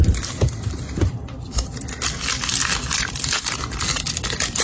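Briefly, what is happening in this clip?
Plastic cello-pack wrapper crinkling and trading cards being handled and slid through the hands.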